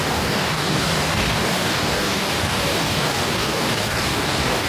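Steady, even rush of a waterfall and its fast-flowing river.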